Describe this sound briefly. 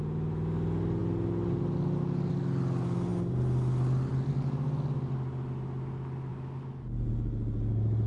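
Supercharged 6.2-litre V8 of a Ram 1500 TRX pickup running under load and revving.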